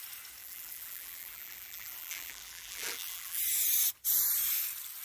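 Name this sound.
aerosol spray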